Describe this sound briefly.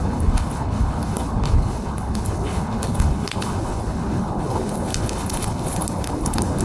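A bonfire of wet ragwort, lit with diesel-soaked hay as a wick, burning and crackling, with irregular sharp pops.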